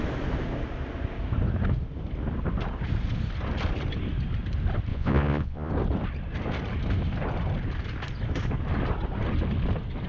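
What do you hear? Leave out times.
Wind buffeting an action camera's microphone during a bicycle ride.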